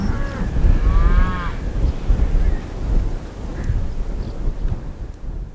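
A cow mooing once, faintly, about half a second in, over a low rumble of wind on the microphone.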